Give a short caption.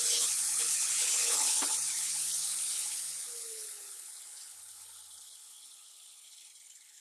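High-speed grinder taking rust off an old claw hammer: a loud high hiss over the motor's hum, with several sharp knocks as the wheel, which is not made for that speed, throws off chunks.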